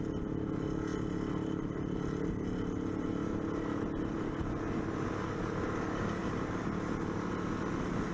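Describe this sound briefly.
Yamaha Fazer 250 motorcycle engine running steadily at cruising speed on the road.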